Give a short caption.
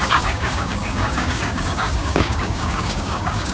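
An Illyrian Shepherd and a husky panting faintly as they run and play, over a steady low rumble.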